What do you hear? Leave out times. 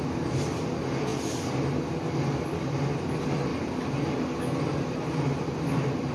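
PVC pipe extrusion machinery running steadily.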